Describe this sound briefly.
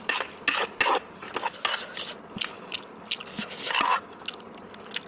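Close-miked eating of Indo-Chinese food: bites and crunchy chewing in clusters of quick crunches with short pauses between.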